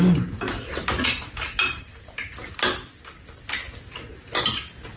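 Metal spoons clinking and scraping against ceramic bowls while eating: a string of short, irregular knocks.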